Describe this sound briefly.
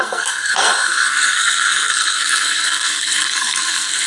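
Alcohol vinegar pouring from a plastic bottle into a plastic measuring cup, a steady splashing trickle.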